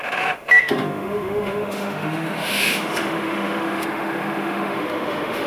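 A microwave oven's keypad gives a short beep and the oven starts. It then runs at full power with a steady electrical hum and fan noise while it bakes a cake batter.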